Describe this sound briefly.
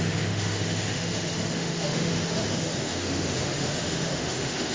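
Typhoon wind and heavy rain make a steady, loud rushing hiss.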